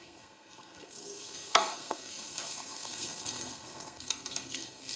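Chicken and masala frying in a metal pot, sizzling and crackling from about a second in, while being stirred with a metal slotted spoon. One sharp knock of metal on the pot comes just after the sizzle starts.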